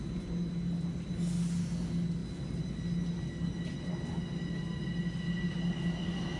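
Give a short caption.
Toronto subway train at the station, a steady electrical hum running under everything.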